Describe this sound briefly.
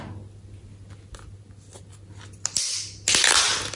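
Thin clear plastic slime containers crinkling and crackling as they are squeezed and slime and clay are peeled out of them. The sound comes in a few short bursts with quiet stretches between.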